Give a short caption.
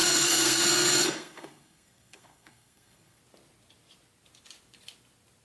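Porter-Cable nut driver spinning a Lee Power Quick Trim cutter with downward pressure, trimming and chamfering a 300 Blackout brass case.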